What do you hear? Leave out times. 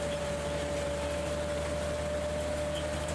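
Panzer IV Ausf. H tank's engine running steadily as the tank drives slowly on its tracks: a deep low drone with a steady whine above it.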